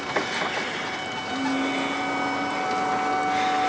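Forklift's electric motor running with a steady hum and whine, a lower steady tone joining about one and a half seconds in.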